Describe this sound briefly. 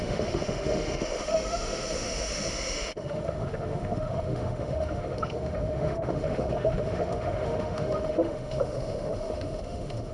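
Muffled underwater noise heard through a camera housing on a scuba dive.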